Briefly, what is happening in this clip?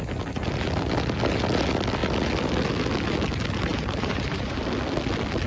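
Wind buffeting the microphone on a speedboat under way, over the steady drone of the boat's engine and its rushing wake.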